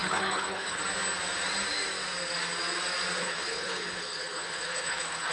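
RotorBits quadcopter's four electric motors and propellers buzzing in flight, a steady layered hum whose pitch shifts slightly as the throttle changes, a little quieter around three and a half seconds in.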